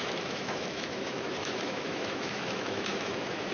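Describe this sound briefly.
OO gauge model diesel locomotive running on DC, its electric motor and gearing giving a steady whirr as it hauls a train of model hopper wagons.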